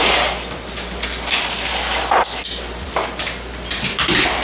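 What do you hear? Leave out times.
Cardboard egg cartons knocking and scraping on a vinyl floor as they are nosed by a dog and picked up and set down again. Irregular light taps come with rustling scrapes between them.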